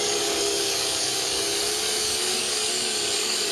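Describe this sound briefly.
Engine of a limited pro stock pulling tractor running hard under load.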